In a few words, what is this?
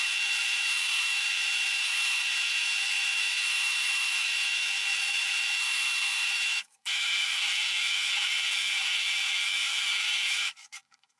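drill press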